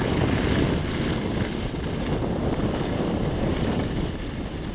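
Wind buffeting the camera microphone, a steady rumbling rush that eases off over the last couple of seconds.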